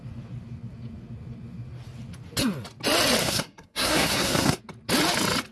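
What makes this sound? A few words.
impact wrench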